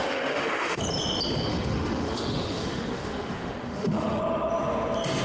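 Basketball game on an indoor court: the ball bouncing and sneakers squeaking on the floor in short high squeals, in a reverberant gym. A voice calls out about three and a half seconds in.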